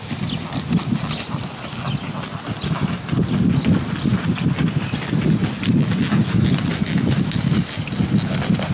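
A horse's hoofbeats on soft arena dirt: dull, irregular thuds as the horse moves around the arena, fainter once it is out of view.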